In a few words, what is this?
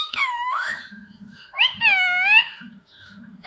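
parrot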